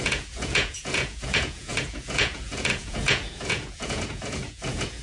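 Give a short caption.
Push-ups on a mattress: a steady rhythm of sharp breaths and bedding noise.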